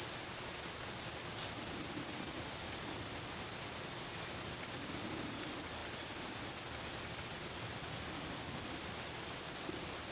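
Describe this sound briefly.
Steady, high, continuous chorus of crickets.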